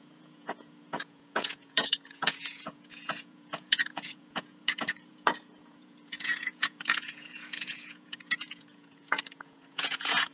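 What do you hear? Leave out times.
Irregular clicks, taps and scrapes from spray paint cans and tools being handled on a work board, with several clusters of rapid clicking and rattling. A faint steady hum sits underneath.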